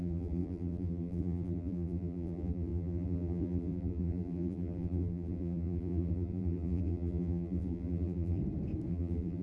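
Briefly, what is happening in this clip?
Steady low rumble of airliner cabin noise during the climb after takeoff, heard from a window seat, unchanging throughout.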